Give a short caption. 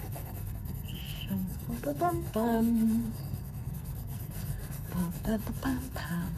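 Green coloured pencil shading back and forth on drawing paper, a steady scratchy rubbing.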